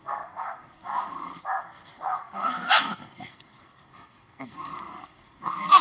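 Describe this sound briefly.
An Australian shepherd and a cairn terrier play-fighting, giving a run of short barks and yips.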